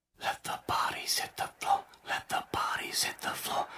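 A person whispering a quick run of short, hushed syllables, with a few sharp clicks among them.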